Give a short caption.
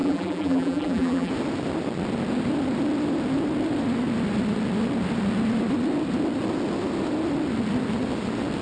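Loud, steady rush of wind on the microphone mixed with the drone of the ultralight tow plane's engine, which wavers up and down in pitch. It starts suddenly as the tandem hang glider's aerotow takeoff roll begins and carries on through the climb.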